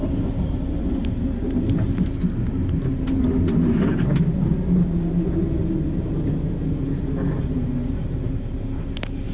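Detroit People Mover car (UTDC ICTS Mark I automated train) running along its elevated guideway, heard from inside the car as a steady low rumble with a few sharp clicks.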